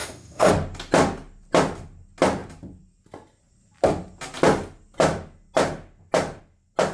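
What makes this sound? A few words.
hammer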